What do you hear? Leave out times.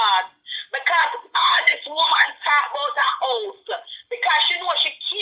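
Speech.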